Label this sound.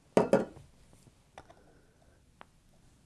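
espresso tamper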